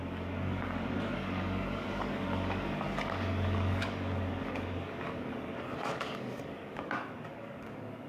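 Handling noise from unboxing: a small cardboard box and paper packaging rustling and clicking under the hands, with two sharp taps near the end. A low steady hum underneath stops a little past halfway.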